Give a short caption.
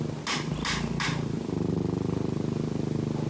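Domestic cat purring steadily and contentedly.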